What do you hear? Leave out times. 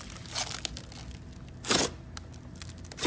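Green slime being squeezed, stretched and folded by hand.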